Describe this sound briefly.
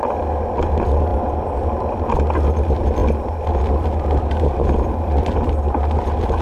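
Bicycle riding along a paved trail, heard from a handlebar-mounted action camera: steady wind rumble on the microphone and tyre noise, with scattered knocks and rattles from bumps.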